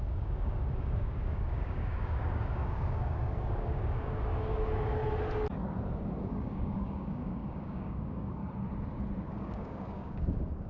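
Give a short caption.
Wind rumbling on the microphone and road noise from a bicycle riding along a highway, with a faint steady hum that comes and goes.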